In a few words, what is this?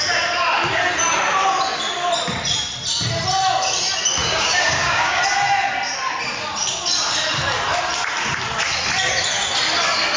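basketball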